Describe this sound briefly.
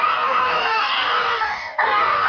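A toddler screaming: two long, loud cries.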